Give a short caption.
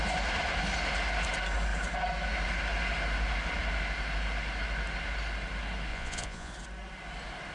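Electric-locomotive-hauled passenger train approaching and passing at speed.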